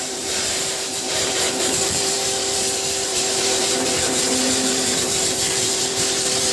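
1,800-watt electric high-pressure washer running with its spray trigger held: a steady motor-and-pump hum under the loud hiss of the water jet blasting into a thick styrofoam block.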